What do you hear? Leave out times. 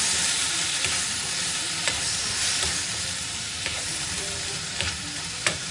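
Chicken thigh pieces sizzling in hot oil in a nonstick wok while a spatula stirs and scrapes them with garlic, ginger, onion and tomato, with frequent small clicks of the spatula against the pan. The sizzle changes abruptly a few times where stretches are cut together.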